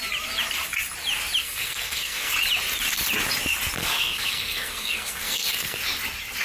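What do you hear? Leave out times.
Poultry calling in the background.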